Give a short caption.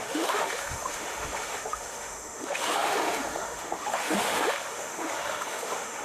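River water lapping and splashing at the bank, swelling and easing several times, over a steady high hiss.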